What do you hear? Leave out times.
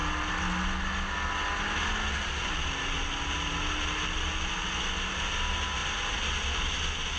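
Renault Mégane RS driven hard, heard from a camera mounted outside the body beside the front tyre: a heavy, constant wind rumble and road noise, with the turbocharged four-cylinder engine's pitch climbing several times as the car accelerates.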